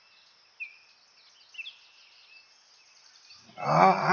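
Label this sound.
voice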